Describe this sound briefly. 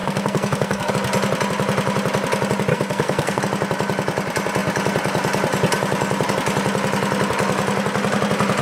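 Small single-cylinder overhead-valve go-kart engine firing up and running steadily at an even idle through an open, heat-wrapped exhaust. This is its first run after reassembly with new rocker arms and a clear valve cover.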